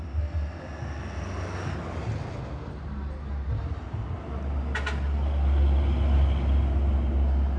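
Road traffic with trucks passing close. A truck goes by with a swell of tyre and engine noise about two seconds in. From about halfway a Hino 500 tractor-trailer's diesel engine comes in with a deep, loud rumble, and there is a brief sharp hiss about five seconds in.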